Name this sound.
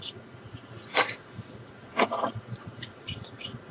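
brushing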